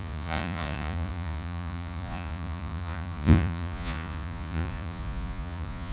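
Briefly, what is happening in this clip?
Automated side-loader garbage truck's diesel engine running as the truck drives along the street and pulls up to a cart.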